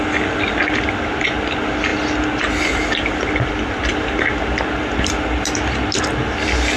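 A person chewing a mouthful of pasta with the mouth closed, quiet, with soft clicks scattered throughout, over a faint steady hum.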